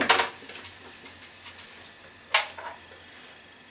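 Whiteboard marker squeaking and tapping against the board in a short burst at the start, then a single sharp click about two and a half seconds in.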